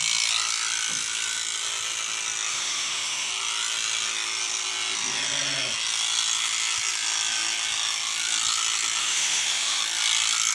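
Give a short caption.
Electric sheep-shearing machine running steadily, its handpiece cutters clipping through a sheep's thick wool.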